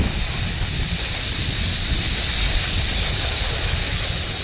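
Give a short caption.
Wind buffeting the microphone of a camera skiing downhill.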